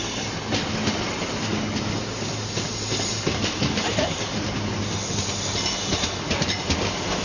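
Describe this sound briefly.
High Speed Train of Mk3 coaches passing at speed, wheels clattering over rail joints, with a steady low diesel engine note.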